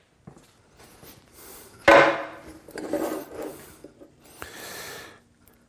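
A sharp knock as a small pot is set down on a coal stove's top, followed by scraping and rubbing as a stick stirs the petroleum jelly in the pot.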